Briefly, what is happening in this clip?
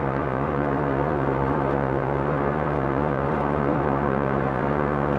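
Car interior while driving: a steady hum of road and tyre noise with a constant low engine note.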